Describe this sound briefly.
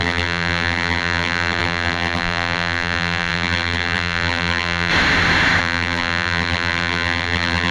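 Can-Am Spyder F3S three-wheeler under way, its Rotax 1330 three-cylinder engine running steadily at cruising speed under loud wind rush on the microphone.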